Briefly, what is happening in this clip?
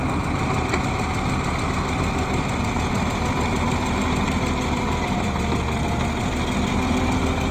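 Caterpillar D6 crawler tractor's diesel engine running steadily at low speed while it tows a heavy harvester.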